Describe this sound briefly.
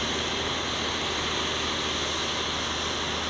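Heavy diesel engine of earthmoving machinery running steadily at an even pitch, with a dense mechanical noise over it and no sudden knocks or changes.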